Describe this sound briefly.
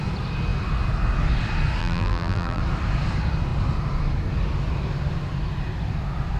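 Boeing 737-800's CFM56-7B jet engines running steadily as the airliner rolls along the runway: a low rumble with a faint high whine over it.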